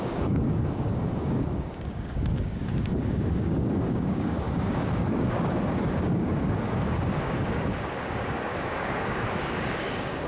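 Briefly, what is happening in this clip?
Ocean surf breaking and washing on the beach, its roar swelling and easing with each set of waves, with wind buffeting the microphone.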